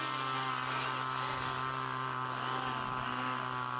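A steady mechanical drone with a constant pitched whine, unchanging in pitch and level.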